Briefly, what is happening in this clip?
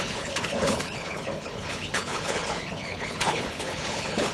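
Railway worksite train at work: steady loud machinery running, with frequent irregular metal clanks and knocks throughout.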